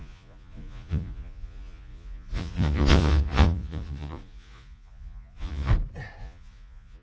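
Thuds and knocks of a large threadfin salmon being laid down and handled on a boat deck: a single knock about a second in, a loud run of rapid thumps about two and a half seconds in, and another knock about five and a half seconds in.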